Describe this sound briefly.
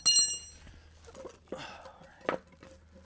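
Concrete pavers being handled and stacked, a series of irregular knocks and thunks of block against block.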